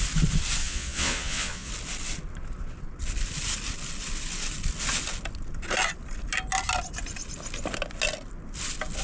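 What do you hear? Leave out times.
Light metallic clinks and rattles over a hiss that comes and goes.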